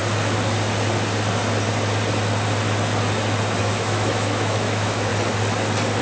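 Steady low machine hum, like a fan or motor running, over a constant hiss of background noise.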